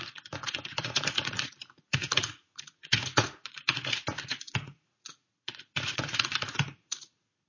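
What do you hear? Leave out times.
Typing on a computer keyboard.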